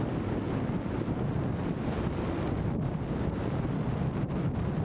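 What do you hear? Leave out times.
Steady rush of wind buffeting a point-of-view camera's microphone during a fast downhill ski run, mixed with skis running over groomed snow.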